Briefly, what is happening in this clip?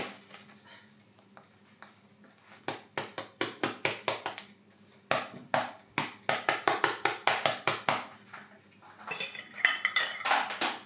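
A fork and a china plate clinking and scraping in a string of separate knocks and clicks, with several quick runs of rapid ticks.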